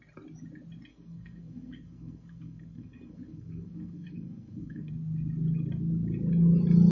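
Low steady electrical hum, of the kind a powered audio amplifier board puts through its speaker, swelling louder in the last few seconds, with small clicks from the board being handled.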